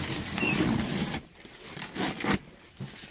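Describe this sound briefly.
Large cardboard box scraping and knocking as it is shifted about, and the packing tape on its top being slit with a box cutter, with rustling cardboard.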